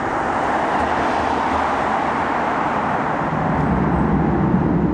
traffic in Milano, Italy - very heavy traffic under the railway bridge - acking ears
extremely heavy traffic in the morning rush hour in one of the principal ways of access to the city. A small sidewalk passes under the railway bridge. When traffic lights are green, cars echo in the tunnel and train passes over, decibels rise to unberable levels. Listen to this noxious recording.
7 November, 09:35